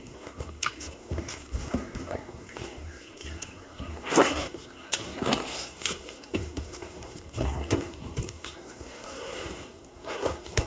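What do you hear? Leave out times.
Two people eating rice and curry by hand from steel plates: chewing and lip-smacking, with fingers mixing and scooping the rice against the plates, heard as irregular short clicks and smacks.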